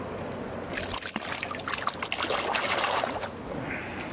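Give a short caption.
Shallow river water running over rocks.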